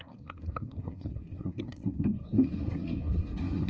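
Pond water gurgling and rushing around a camera microphone held underwater: a muffled, low rumble with scattered small clicks and bubbles.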